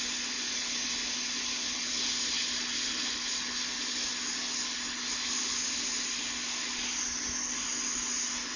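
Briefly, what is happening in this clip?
Hot air rework station blowing a steady hiss of air from its nozzle onto a circuit board, set low at 100 °C with 120 litres a minute of airflow, with a faint steady hum underneath.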